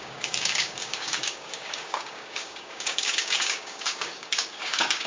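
Crinkly foil wrapper of a toy blind bag being handled and pulled open by hand, with irregular crackles.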